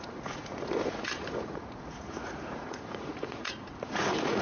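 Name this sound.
twigs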